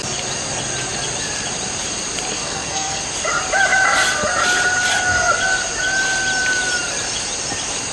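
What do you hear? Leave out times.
A rooster crowing several times over a faint steady background, with a few sharp clicks and knocks in between.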